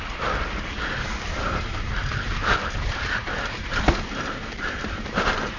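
Mountain bike descending a dirt singletrack: steady wind rumble on the rider-mounted microphone, with the tyres and bike rattling over the dirt and a sharp knock about four seconds in.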